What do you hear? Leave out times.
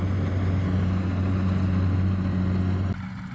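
Kubota DC-70 Plus combine harvester's diesel engine running steadily under working load while it cuts rice, a steady low drone.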